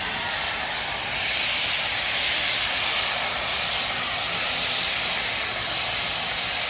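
Union Pacific Big Boy No. 4014 steam locomotive venting steam from the top of its boiler: a loud, steady hiss that starts abruptly.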